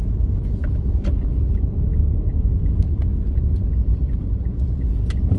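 Steady low road rumble of a moving car heard inside the cabin, with a few light clicks scattered over it.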